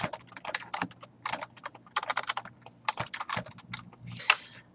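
Typing on a computer keyboard: quick key clicks in short bursts with brief pauses between them.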